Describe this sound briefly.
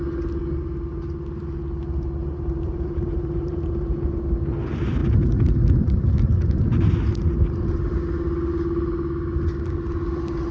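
A sailboat's engine running steadily under way with a constant hum, over the rush of wind and of the sea against the hull.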